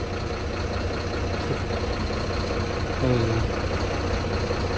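Diesel lorry engine idling steadily. About three seconds in there is one brief low sound that falls in pitch.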